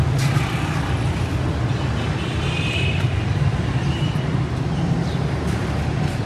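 A steady low engine hum with outdoor background noise, even throughout.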